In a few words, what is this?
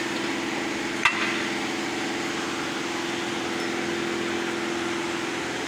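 metal clink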